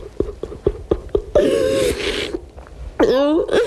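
A man crying hard: a run of short gasping sobs, a longer sobbing cry with a heavy breath about one and a half seconds in, and a cry that rises in pitch a little after three seconds.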